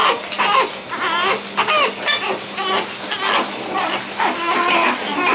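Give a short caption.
Pug puppies squealing and yelping in many short, high cries as they play-fight.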